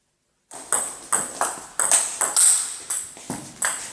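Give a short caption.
Table tennis rally.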